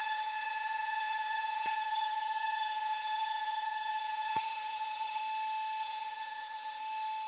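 Festool orbital sander in an edge-sanding guide running on a wood edge with its dust extractor drawing through the hose: a steady high-pitched motor whine over a constant hiss.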